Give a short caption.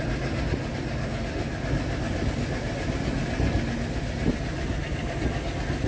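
Twin ALCo WDG-3A diesel locomotives chugging under power, heard from a coach just behind them, with the coach's wheels clicking over the rail joints.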